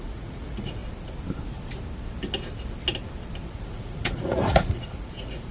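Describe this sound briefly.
Scattered small clicks and taps as a soldering iron works on the solder lugs of a vintage radio's volume control, unsoldering it from the chassis.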